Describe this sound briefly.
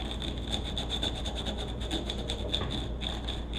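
Abrasive scuff cloth rubbed in quick back-and-forth strokes over a hard plastic cowl, roughening the surface around a crack so the repair resin will grip.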